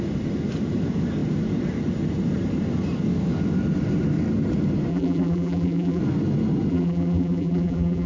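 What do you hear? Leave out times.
Steady rumble inside the cabin of a Boeing 737-700, its CFM56-7B engines at taxi power.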